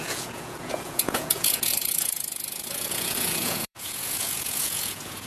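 Rear hub of a BMX bike, a Shadow BTR, ratcheting in a rapid run of even clicks as the wheel turns without being pedalled. The clicking is densest about one and a half to two and a half seconds in.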